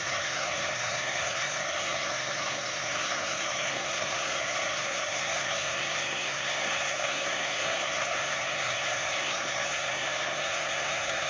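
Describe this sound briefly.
Tractor engine running under load with a PTO-driven two-drum rotary mower spinning as it cuts tall grass: a steady whir over a low, even hum.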